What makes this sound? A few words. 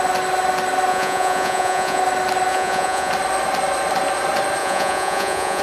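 lathe motor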